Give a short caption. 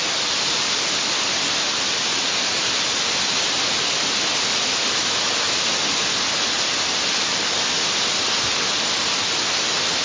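Waterfall and cascading stream water rushing steadily, an even hiss of falling water.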